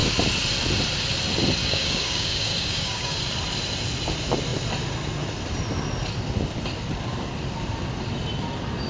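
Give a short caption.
Passenger train behind a CC 201 diesel locomotive rolling slowly past: steady wheel-on-rail rumble with a high hissing band, a few knocks late on, gradually fading as the coaches go by.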